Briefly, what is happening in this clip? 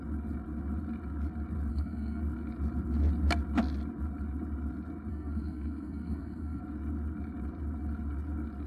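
Riding noise picked up by a camera mounted on a moving bicycle: a steady low rumble of tyres on tarmac and air rushing past. A few sharp knocks come from bumps in the path.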